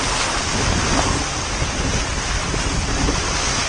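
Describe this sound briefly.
Water rushing and spraying along the hull of an RS400 sailing dinghy sailing fast downwind, with strong wind buffeting the boat-mounted camera's microphone in a steady low rumble.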